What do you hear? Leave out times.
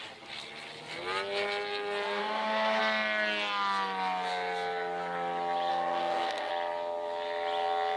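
Giant radio-controlled Yak-55's 3W 150cc two-stroke petrol engine and propeller flying overhead.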